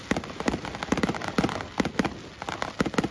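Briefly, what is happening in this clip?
Fireworks finale.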